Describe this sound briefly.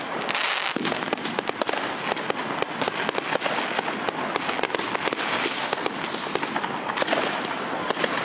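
Dense barrage of fireworks going off all at once: countless bangs and crackles overlapping into a steady, unbroken din.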